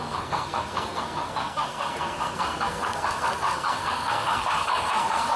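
LEGO model steam locomotive and passenger cars running on plastic LEGO track: an even clatter of about five beats a second over a steady hum, growing louder as the train comes closest.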